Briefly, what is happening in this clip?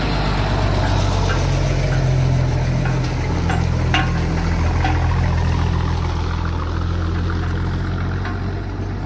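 Crawler combine harvester running with a high, steady whine that drifts slightly lower.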